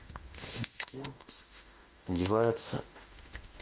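Sharp clicks of a recessed ceiling spotlight being handled, its lamp and retaining ring pushed into place: one click at the start, a louder one just before a second in, another near the end.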